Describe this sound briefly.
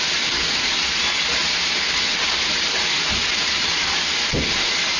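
Chicken pieces frying in hot peanut oil in a cast iron pot: a steady sizzling hiss.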